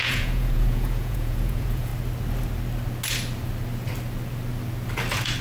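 Three short, sharp clicks spread over a few seconds, the first the loudest with a brief ring after it, over a steady low electrical hum.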